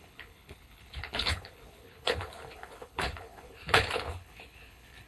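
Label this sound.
knocking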